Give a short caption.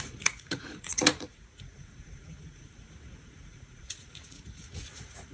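Light paper handling.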